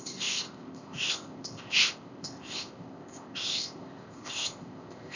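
Y-peeler scraping the skin off a Granny Smith apple in short strokes, about two a second.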